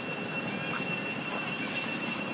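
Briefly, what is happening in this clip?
Insects droning steadily at two high pitches over a rough, noisy background.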